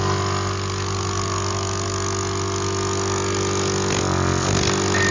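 12-volt mobile air compressor pumping into a 16-litre tank, its motor running smoothly with a steady hum and hiss; the pitch wavers briefly about four seconds in.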